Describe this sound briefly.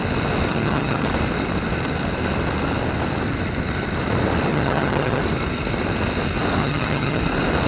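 Radio-controlled model plane's motor and propeller running steadily in flight, a constant whine with wind rush, heard from a camera on board.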